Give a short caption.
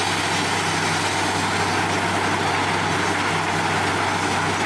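Truck-mounted borewell drilling rig running steadily while it drills, a constant low hum under a loud, even rushing noise.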